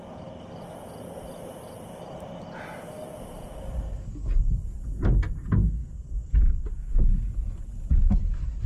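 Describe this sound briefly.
Night insects calling in a steady pulsing chirp.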